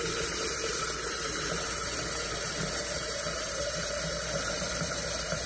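Kitchen tap running steadily, its stream pouring into the upper reservoir of a plastic water filter pitcher and filling it.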